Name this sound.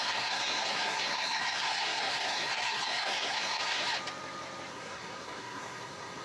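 engine starter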